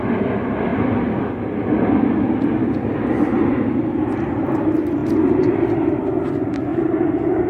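Twin-engine jet airliner flying overhead: a steady jet engine rumble that drops away near the end.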